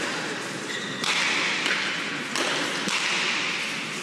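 Pelota ball striking the walls of a frontón court: four or five sharp cracks about a second apart. Each is followed by a long echo, over a steady hiss.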